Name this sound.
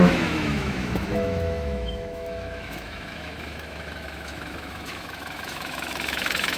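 car engine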